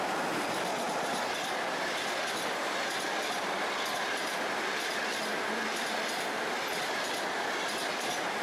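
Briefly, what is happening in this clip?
An EP20 electric locomotive and its passenger coaches passing at speed: a steady, loud rush of wheels and air with rapid clicking of wheels over the rails.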